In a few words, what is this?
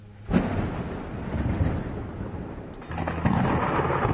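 thunderstorm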